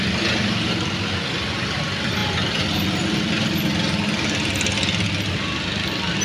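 Steady rumble of a passenger train running away along the track.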